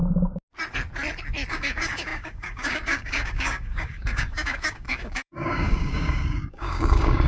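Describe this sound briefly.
Ducks quacking in a quick run of short calls.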